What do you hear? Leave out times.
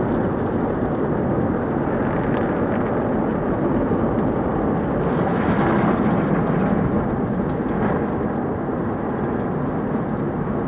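Automatic car wash running over the car, heard from inside the cabin: a loud, steady rush of spraying water and wash equipment on the body and glass.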